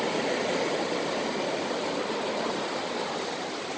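Ocean surf washing up over wet sand, a steady rushing noise.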